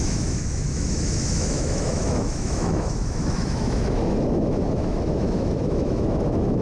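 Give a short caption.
Freefall wind rushing over a skydiver's camera microphone: a loud, steady buffeting noise with a high hiss on top that swells and eases at times as the bodies shift in the airflow.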